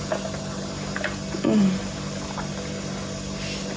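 A woman sipping a drink through a metal straw from an insulated tumbler: a few faint clicks, and a short vocal "mm" with falling pitch about one and a half seconds in, over a low steady hum.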